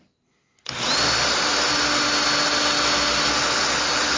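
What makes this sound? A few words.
drill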